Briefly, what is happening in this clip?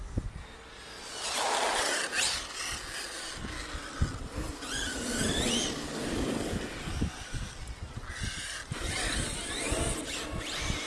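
Radio-controlled cars, a Traxxas X-Maxx monster truck and a Hobao VS2 buggy, speeding across asphalt.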